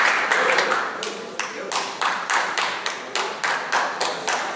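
Audience applause thinning out about a second in, leaving steady rhythmic clapping in time, about three claps a second.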